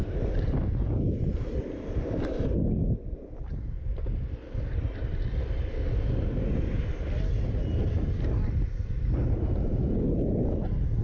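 Wind buffeting the microphone of an action camera moving along the road: a loud, steady low rumble that eases briefly about three and a half seconds in.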